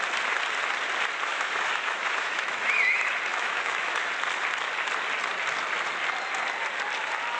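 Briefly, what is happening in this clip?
Sustained applause from a crowd, a dense and steady clapping.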